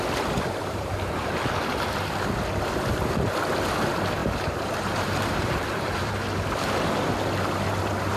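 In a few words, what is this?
lake waves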